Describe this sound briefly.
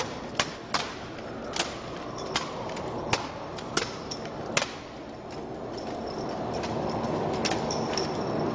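Drill team's rifles being slapped and struck in unison during an armed drill routine.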